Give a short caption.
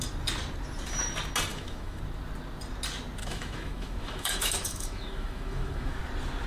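Coins being fed into a baguette vending machine's coin slot.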